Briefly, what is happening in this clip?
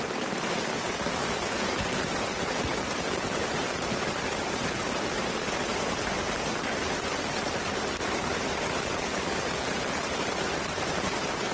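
Steady, heavy rain falling in an even hiss, with a few sharper drop taps standing out.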